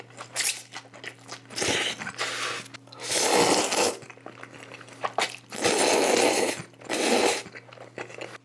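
Loud slurping of japchae glass noodles drawn in through the lips, in about five pulls, the longer ones about a second each, with short pauses between.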